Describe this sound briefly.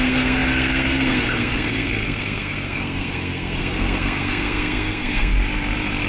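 Quad bike engine under throttle on a muddy track.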